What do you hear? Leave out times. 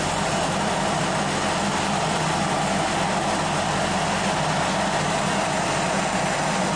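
Kaiser S2-4 walking excavator's diesel engine running steadily.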